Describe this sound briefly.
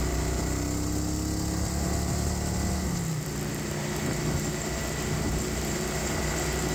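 Kawasaki Vulcan 900 Classic SE's V-twin engine running under way on the road, mixed with wind and road noise.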